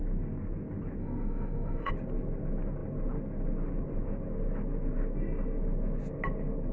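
Spoon stirring flour and warm water in a mixing bowl, with two sharp ringing clinks of the spoon against the bowl, about one and a half seconds in and again near the end, over a steady low hum.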